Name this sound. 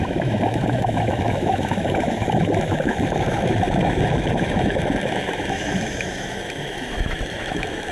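scuba bubbles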